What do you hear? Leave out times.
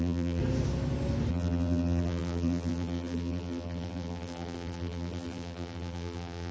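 Alexander Dennis Enviro400 double-decker bus heard from inside the passenger saloon.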